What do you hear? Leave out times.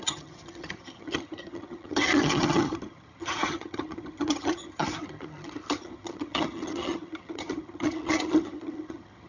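Handling noise of a clear plastic bottle fish trap: cord rubbing and being pulled tight around wooden skewers, and the plastic bottle crackling and knocking on a cutting mat, in a run of short scratches and clicks.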